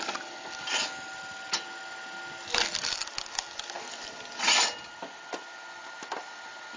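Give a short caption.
Electric cone (screw) log splitter: its motor-driven spiral cone runs with a steady hum while logs pushed onto it crack and split apart.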